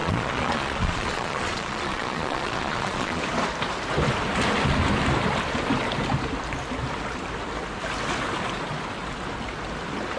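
Sea surf washing and swirling around shoreline rocks, with wind on the microphone and a few scattered knocks. Near the end the sound drops suddenly to a quieter, duller background.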